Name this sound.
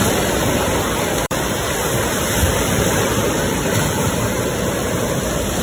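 waterfall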